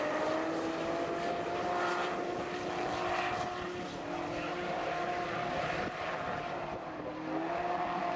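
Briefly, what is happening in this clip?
Two drift cars, a Nissan Skyline and a Holden ute, running at high revs through a tandem drift, their engine notes held high and wavering up and down over a steady hiss of spinning, skidding tyres.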